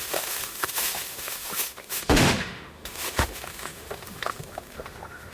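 A single loud rifle shot about two seconds in, trailing off in a falling whoosh, then a sharp knock about a second later. Small rustles and clicks come before and after.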